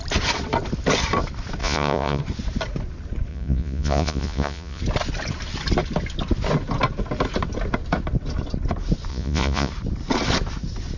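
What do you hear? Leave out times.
Wind rumbling on the microphone and water lapping against a fishing kayak's hull, with many short knocks, rustles and small splashes from hands working in the kayak's cockpit.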